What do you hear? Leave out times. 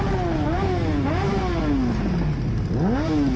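An engine revved up and down several times over steady vehicle noise, its pitch climbing and dipping before falling away as it winds down.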